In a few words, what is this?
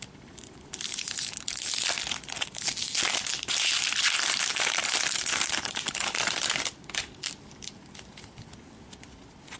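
card pack wrapper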